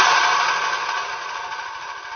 Sound effects > Objects / House appliances
Contact mic recording of knives and forks being banged. Recorded on zoom h2.